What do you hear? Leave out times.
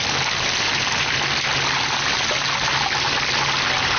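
Water running steadily, like an open tap, over a steady low hum.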